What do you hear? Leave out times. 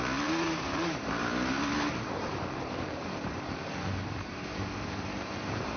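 Freshly rebuilt WR 450 dirt bike engine running on a ride.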